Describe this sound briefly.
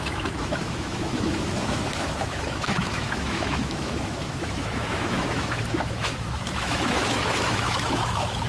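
Steady rush of wind and flowing river water at the bank.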